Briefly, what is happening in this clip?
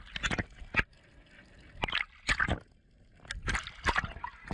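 Underwater sound picked up through a camera housing: water sloshing and gurgling, with frequent irregular sharp clicks and knocks.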